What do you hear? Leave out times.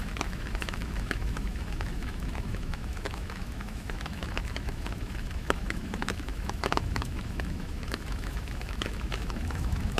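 Steady rain falling: a constant hiss with many sharp, separate drop taps mixed in.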